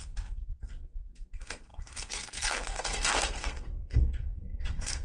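Trading card pack wrappers crinkling and tearing as packs are opened by hand, in irregular bursts, busiest about halfway through.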